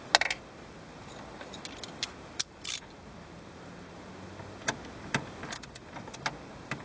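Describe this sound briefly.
Scattered sharp metallic clicks and clinks at irregular gaps from a 7 mm socket ratchet on an extension being worked on small dash-bezel bolts.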